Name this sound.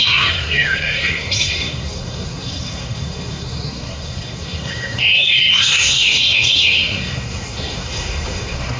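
bird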